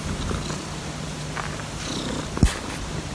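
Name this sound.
cat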